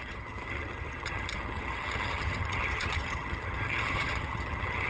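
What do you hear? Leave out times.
Mountain bike descending a dirt trail at speed, heard from a helmet-mounted camera: heavy wind buffeting on the microphone over the rolling noise of tyres on dirt, with frequent sharp rattles and knocks from the bike over the rough ground.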